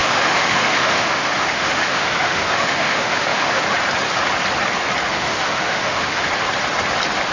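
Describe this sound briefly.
Steady rainfall, an even hiss of many drops.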